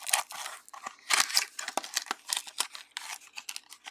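Clear cellophane wrap crinkling and tearing as it is stripped off a sealed box of baseball cards, a quick run of crackles.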